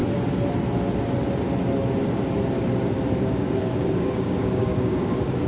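EOT crane hoist motor and gearbox running at slow speed, turning the hoist drum, a steady mechanical drone with faint steady whining tones over it.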